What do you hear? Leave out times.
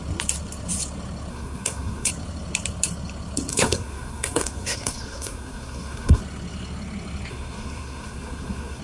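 Steady low hum of an idling vehicle heard from inside the cab.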